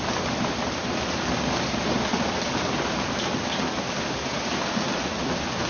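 Heavy rain falling steadily, a dense even hiss with a few faint drop sounds in it.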